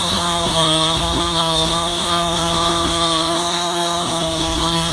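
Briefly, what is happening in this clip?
Stihl MS660 two-stroke chainsaw with its stock factory cylinder at full throttle, cutting through a large red oak log. The engine note holds steady with slight dips in pitch under load that recover several times.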